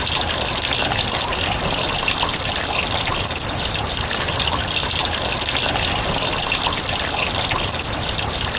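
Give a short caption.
Light rain falling into a shallow puddle: a steady patter of many small drops splashing into water.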